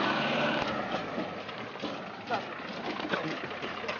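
Land Rover Defender's engine running, louder in the first second and a half and then easing off, with short bursts of voices over it.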